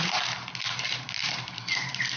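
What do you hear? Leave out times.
Metal spoon clinking and scraping against a stainless steel dog bowl while soft canned dog food is stirred into dry kibble: a quick, irregular run of light clicks.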